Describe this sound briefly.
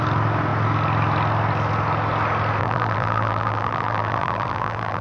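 A steady low mechanical hum, like an engine or motor running at an even speed, with a faint higher whine above it.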